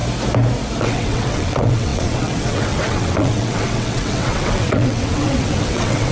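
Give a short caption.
Soft, sticky bread dough being mixed in a bowl.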